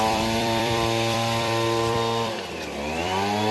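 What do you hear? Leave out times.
A motor running with a steady, many-toned hum.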